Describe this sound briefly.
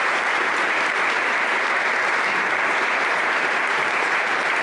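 Audience applauding: dense, steady clapping that stays level throughout.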